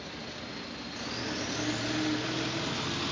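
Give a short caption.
Asphalt paver's diesel engine and machinery running steadily at a paving site, with a tipper lorry at its hopper.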